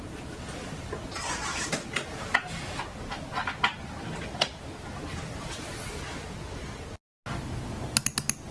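Desk handling sounds as a small external hard drive enclosure is set down and its cable plugged in: a short rustle, then a scattering of light clicks and knocks. Near the end comes a quick run of sharp clicks.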